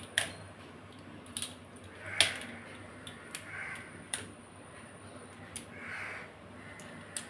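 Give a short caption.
Raw crabs being handled and cleaned by hand in a stainless-steel sink: scattered clicks and knocks of shell against bowl and steel.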